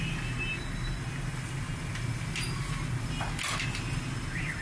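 Wide-format copier/scanner running as a large drawing sheet feeds through it: a steady low mechanical hum, with a couple of brief rustling clicks in the second half.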